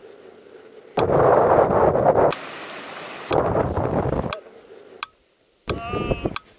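Wind buffeting the camera microphone in two loud, rumbling gusts, about a second in and again about three and a half seconds in, each cut off abruptly at an edit.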